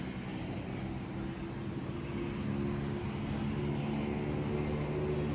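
Road traffic with a vehicle engine running steadily close by, growing a little louder about halfway through.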